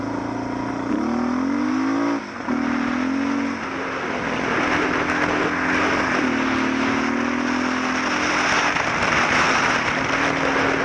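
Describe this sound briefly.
Suzuki DR650's single-cylinder engine running as the motorcycle rides a gravel road.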